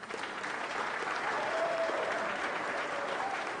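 Crowd applauding, swelling within the first half second and then holding steady.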